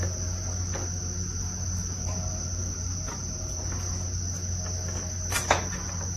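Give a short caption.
Crickets chirring steadily, over a low steady hum.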